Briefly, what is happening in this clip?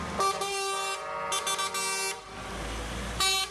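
Truck air horns blowing as lorry tractor units pass.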